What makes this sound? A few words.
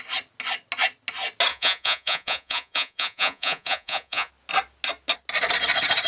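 file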